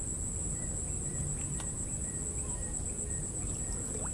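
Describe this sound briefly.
A continuous high-pitched insect trill, a steady cricket-like chorus that pulses finely without a break, over a low rumble.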